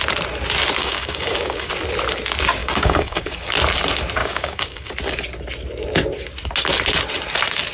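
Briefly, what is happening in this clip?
Hands squeezing and crumbling chunks of gym chalk: irregular crunching and crackling, with sharp snaps as pieces break apart and powder shifts between the fingers.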